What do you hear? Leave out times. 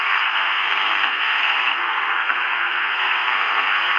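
Sony ICF-SW10 analogue shortwave receiver giving out a steady static hiss from its speaker, tuned between stations with no signal coming through.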